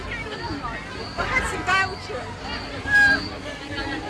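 Crowd chatter: many voices talking at once, with a few louder voices close by standing out now and then.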